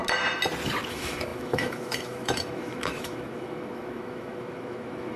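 A ceramic plate set down on a wooden cutting board, with a quick run of clinks and taps as apple slices and a knife meet the plate, then a few lighter clicks.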